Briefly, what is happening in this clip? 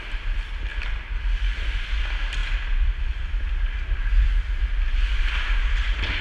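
Wind buffeting the microphone of a skater's action camera, a steady low rumble, with the scraping hiss of skate blades on ice and a few sharp clicks.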